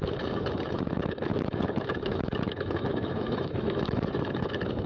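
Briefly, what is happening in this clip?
Mountain bike descending a rocky forest trail at speed: constant rattling and knocking of tyres and frame over loose stones and roots, under a steady rush of wind on the action camera's microphone.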